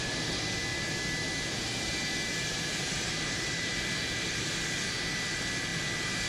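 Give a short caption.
Twin Pratt & Whitney JT8D-217A turbofans of a taxiing McDonnell Douglas MD-80-series airliner, a loud jet hiss and rumble with a steady high whine.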